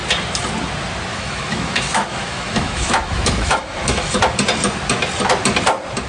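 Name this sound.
wrench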